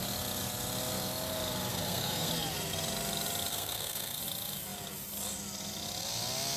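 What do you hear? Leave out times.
Gas chainsaws running and cutting into logs for carving, the engine pitch rising and falling as the throttle is worked.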